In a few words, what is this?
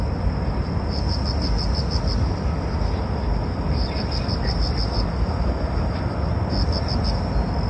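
insects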